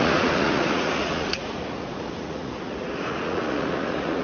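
Surf breaking and washing up a sandy beach, a steady rushing wash that is louder for the first second and a half, then eases. A single sharp click sounds about one and a half seconds in.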